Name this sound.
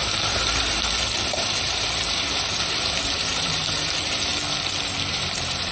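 frying food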